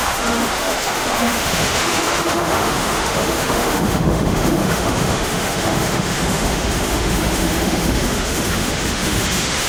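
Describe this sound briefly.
Torrential rain pouring down, with rolling thunder rumbling low underneath.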